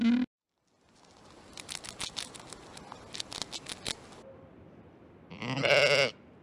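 A penguin's braying call cuts off just after the start. Then a pet rat gnaws and chews its food in quick crunchy clicks for about two and a half seconds. A sheep then bleats once, loudly, about five and a half seconds in.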